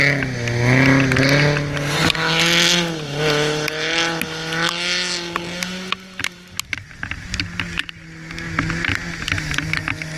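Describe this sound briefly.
Rally car engine revving hard and changing pitch as a Peugeot 205 rally car passes.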